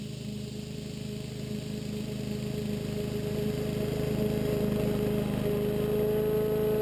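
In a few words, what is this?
lawn mower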